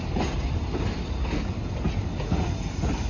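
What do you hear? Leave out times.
Narrow-gauge heritage passenger carriages rolling past: a steady rumble with wheels knocking over the rail joints.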